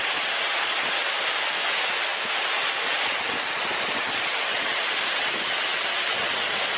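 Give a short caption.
Bare brushed vacuum cleaner motor with its two-stage impeller switching on suddenly and running at full speed, a loud steady rush of air with a thin high whine.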